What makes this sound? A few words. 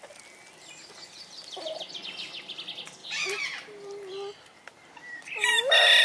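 fowl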